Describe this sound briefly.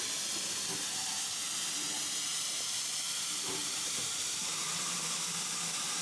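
Steady hiss of escaping steam from GWR Modified Hall 4-6-0 No. 7903 'Foremarke Hall', with steam leaking around the cylinders and from the chimney.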